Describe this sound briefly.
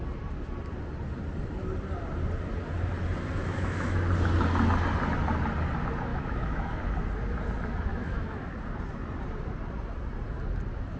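City street ambience.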